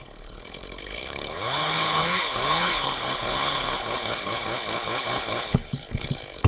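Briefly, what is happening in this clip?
Echo CS-271T top-handle two-stroke chainsaw cutting through red maple limbs.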